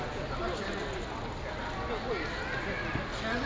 THSR Hsinchu Station, 竹北市 - Walk in the station hall
Walk in the station hall, Station information broadcast
Zhubei City, 高鐵七路6號, 7 May 2017